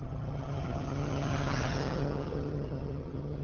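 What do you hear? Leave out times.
Steady wind buffeting the microphone on a moving bicycle.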